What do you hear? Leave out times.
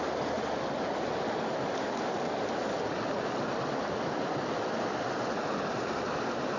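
Creek water rushing steadily through a rocky riffle close by.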